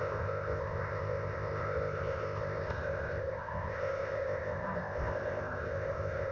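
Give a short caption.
Blade 350 QX quadcopter's electric motors and propellers running in flight, heard from on board: a steady hum and whine.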